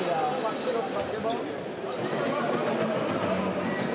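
A basketball being dribbled on a hardwood court amid the chatter of spectators in an indoor arena.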